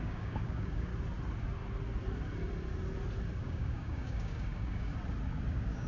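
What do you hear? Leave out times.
City street traffic: a steady rumble of passing cars and motorbikes, with faint voices mixed in.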